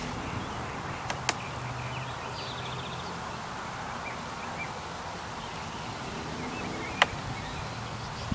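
Metal hive tool working the wooden frames of an open beehive, with two sharp clicks, one about a second in and another about six and a half seconds in, over a low steady hum of honeybees. Birds chirp faintly.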